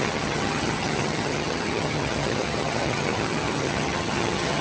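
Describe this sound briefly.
Steady rush of flowing floodwater, a continuous even roar of moving water.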